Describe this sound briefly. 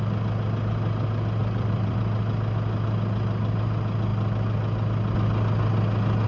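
Vehicle engine idling steadily: a constant low hum.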